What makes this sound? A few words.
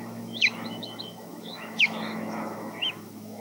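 osprey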